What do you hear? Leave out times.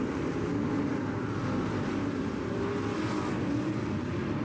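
A field of sport modified dirt-track race cars running laps, their engines a continuous loud drone that swells now and then as cars pass.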